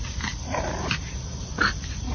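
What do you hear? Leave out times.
A French bulldog puppy giving a few small barks and growls at a bigger dog.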